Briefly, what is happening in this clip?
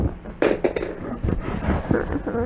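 Small objects clicking and knocking on a tabletop, as when toys are handled.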